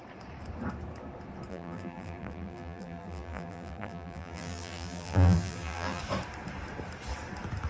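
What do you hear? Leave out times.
Long-haired Syrian hamster eating a grape close up, with faint small clicks and smacks of chewing.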